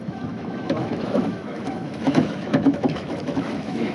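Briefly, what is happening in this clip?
Outboard motor running, with water and wind noise on the open deck of a boat, under indistinct voices of the crew.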